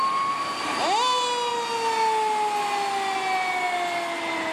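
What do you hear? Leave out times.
LA County fire engine and rescue squad leaving on a call.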